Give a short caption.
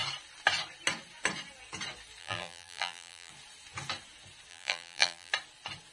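A spoon stirring minced garlic in oil in a stainless steel frying pan: irregular taps and scrapes against the pan over a faint sizzle.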